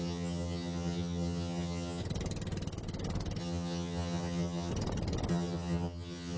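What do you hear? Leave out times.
Engine of a bamboo-outrigger boat running steadily under way, a constant low drone, with water rushing past the hull.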